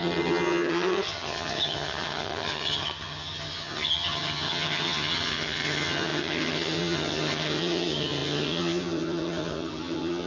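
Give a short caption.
Rally car engine at full throttle on a dirt stage, its pitch climbing and dropping in steps through gear changes. It is heard over several passes.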